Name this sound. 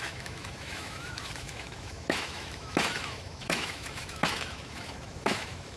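knocks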